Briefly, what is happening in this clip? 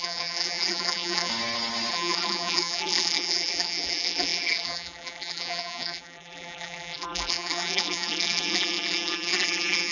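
A small 220 V 72 W geared micro rotary tool runs an abrasive cut-off disc through a 1/4-inch Whitworth steel bolt: a steady whine from the motor and gear drive under a high grinding hiss.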